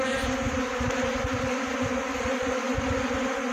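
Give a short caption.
Steady hum of a honey bee swarm in flight, many bees buzzing at once around wooden hive boxes.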